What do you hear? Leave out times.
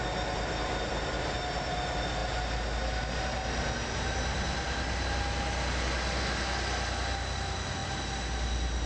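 Class 57 diesel locomotive and its coaches rolling past.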